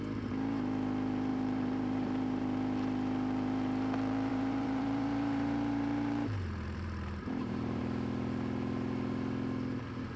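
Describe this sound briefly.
Trail motorcycle engine under way, its pitch climbing slowly as it pulls in one gear.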